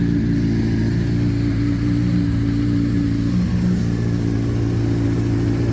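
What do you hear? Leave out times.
2007 Honda CBR600RR's 599 cc inline-four running at a steady idle through an Arrow aftermarket exhaust.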